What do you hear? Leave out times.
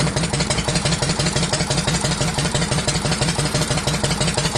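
Yamaha Road Star's air-cooled V-twin engine idling with a steady, even pulsing beat.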